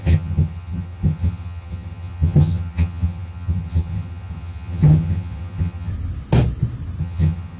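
Small parts and tools being handled on a workbench: a few scattered clicks and taps, the sharpest about two-thirds of the way in.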